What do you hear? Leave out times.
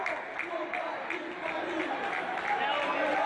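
Indoor handball game in an echoing sports hall: the handball bounces and thuds on the wooden court, shoes click, and indistinct shouts from players and the crowd carry on throughout.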